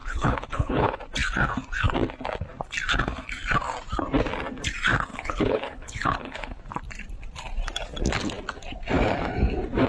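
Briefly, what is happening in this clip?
Shaved ice coated in milk powder being bitten and chewed in big mouthfuls close up: a dense, continuous run of crisp crunches.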